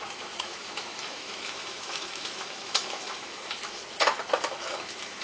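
Oil sizzling and crackling in a kadhai where chopped onions and spice powders are frying on a low flame, with a few sharper pops about two and a half seconds in and again around four seconds in.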